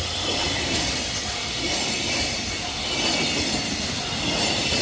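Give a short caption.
Container flat wagons of a long freight train rolling past, their wheels clacking in a steady rapid rhythm over the rails.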